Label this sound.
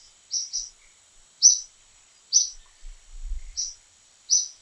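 bird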